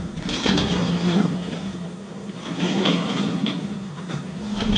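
Rustling and scattered light clicks of a closet door being opened and handled, coming in three short patches.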